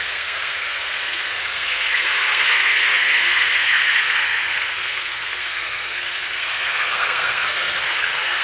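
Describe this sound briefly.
Model trains running on a layout.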